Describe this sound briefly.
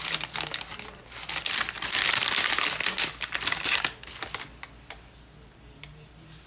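Wooden wax applicator sticks being handled, with crinkling and light clicking.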